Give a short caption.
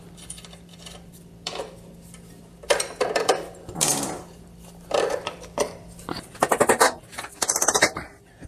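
Irregular metallic clinks and rattles of hand tools and motorcycle parts as a Kawasaki KD175's rear wheel comes off: the brake stay arm is worked loose, the drive chain is handled at the rear sprocket, and the drum brake panel is pulled from the hub. A faint steady hum runs underneath.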